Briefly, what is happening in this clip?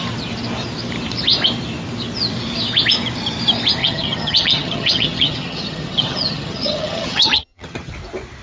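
A chick peeping over and over.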